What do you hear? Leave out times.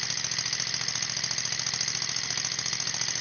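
Three small single-acting spool valve engines running together on compressed air: a fast, even puffing beat from their exhausts over a steady hiss of air.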